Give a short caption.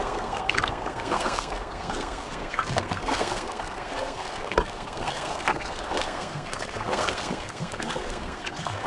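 Canoe paddling: a paddle dipping and pulling through the water in irregular strokes, with splashes, drips and water gurgling along the hull.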